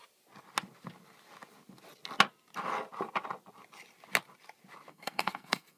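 Handling noise: sharp knocks and clicks with scraping and rustling between them, as the watch's packaging and the recording phone are handled and bumped.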